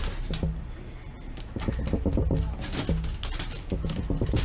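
Kitchen knife slicing a lemon thin, the blade cutting through and tapping down on the board in quick runs of light clicks, with pauses between the runs.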